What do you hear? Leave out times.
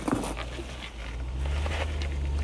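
Land Rover LR4 engine running at low revs as it crawls over rock, its level swelling and easing.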